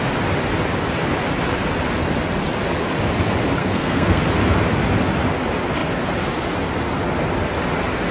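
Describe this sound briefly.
Sea waves breaking on a rocky shore and washing back over the rocks.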